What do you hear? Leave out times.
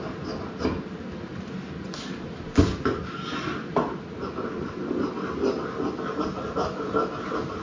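Fabric shears cutting through fusible interfacing on a wooden table.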